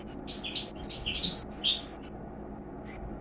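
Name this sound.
pine grosbeak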